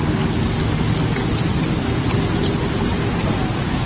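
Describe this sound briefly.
Steady outdoor background noise with a low pitched drone through much of it and a constant high thin whine, broken by a few faint clicks.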